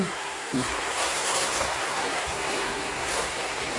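Steady outdoor hiss with rustling of tall weeds and grass being pushed aside, the rustle swelling now and then. Two short, low falling sounds come about half a second and half a second in.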